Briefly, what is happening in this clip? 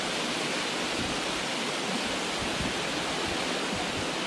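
Small mountain stream running over rocks, with irregular low rumbling bursts.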